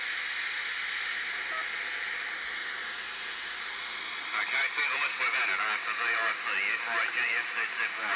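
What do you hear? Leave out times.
Two-metre amateur FM repeater voice traffic coming through an old AM car radio's speaker, slope-detected by tuning off to the side of the signal. The voices are thin and tinny over a steady hiss.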